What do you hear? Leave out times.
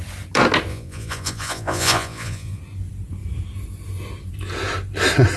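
An ignition coil being pulled out of its spark plug well on a 2008 Toyota Camry engine.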